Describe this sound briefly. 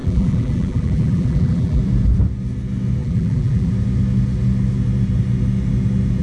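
Cabin sound of a McDonnell Douglas MD-88 at takeoff, with its rear-mounted Pratt & Whitney JT8D turbofans at high power: a loud, steady rumble with a droning hum, running from the takeoff roll through lift-off into the climb.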